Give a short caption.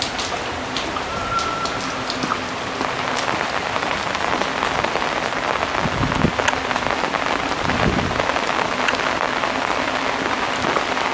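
Steady rain falling.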